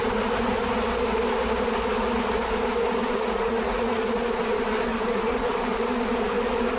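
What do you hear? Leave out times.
A swarm of honey bees buzzing: a steady, low hum of many wings that holds one pitch throughout.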